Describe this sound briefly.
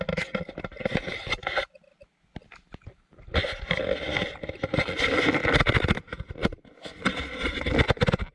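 A hiker's footsteps and movement on a dirt trail.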